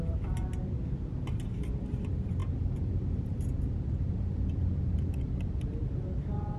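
Outdoor ambience: a steady low rumble with scattered faint ticks. Near the start and again near the end come a few faint held tones that slide up and then level off.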